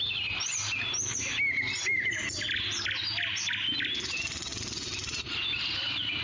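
Many short, high chirping and squealing animal calls over a steady outdoor background in a forest.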